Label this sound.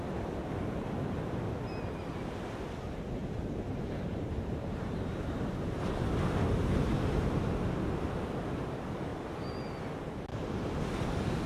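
ocean waves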